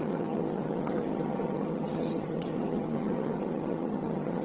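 A steady mechanical hum with a few faint, light clicks.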